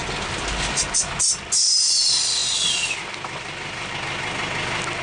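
Toyota Bandeirante's diesel engine running at low revs and settling to a steady idle as the jeep pulls up. A few sharp clicks come about a second in. A high hiss follows, sliding down in pitch for about a second and a half.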